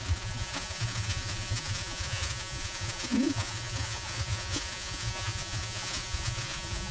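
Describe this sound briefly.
Tuna, onion and chili frying in a pan with a steady sizzle.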